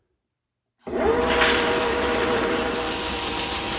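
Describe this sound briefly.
Frankford Arsenal rotary wet tumbler switched on.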